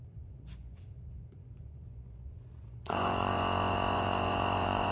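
A few light clicks, then about three seconds in an air compressor switches on abruptly and runs with a loud, steady buzz, pumping air through a chuck clipped onto a riding-mower tyre's valve stem.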